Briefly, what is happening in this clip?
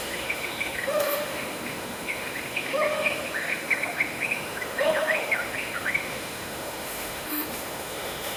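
Forest ambience: birds chirping and twittering.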